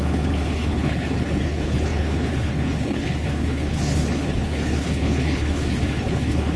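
Outdoor ambience over a large crowd standing in silence: a steady low rumble with a light hiss and no voices, and a faint brief rustle about four seconds in.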